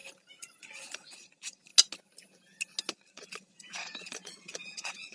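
A person eating rice and curry by hand: wet chewing and lip-smacking mixed with fingers scraping food across a steel plate, with irregular sharp clicks, the loudest about one and a half seconds in.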